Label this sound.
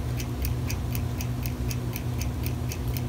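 watch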